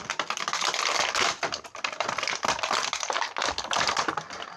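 Clear plastic action-figure packaging crinkling and crackling as it is handled and pulled open: a rapid, uneven run of sharp clicks and rustles.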